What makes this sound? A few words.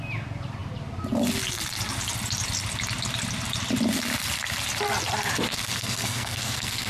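frying potatoes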